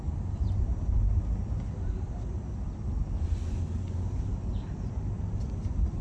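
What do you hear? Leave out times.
Outdoor background: a steady low rumble, with a few faint, short high chirps now and then and a couple of soft low bumps.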